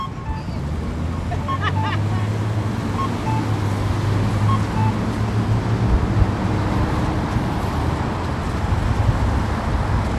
Oakland - Broadway x 30th street pedestrian signals
most of thepedestrian signals in downtown Oakland go on 24/7 /that is about every 90sec. or so, making life of "sound sensitive" people living nearby very interesting - as a part of most annoying sounds - part 2.
CA, USA, 13 November, 04:00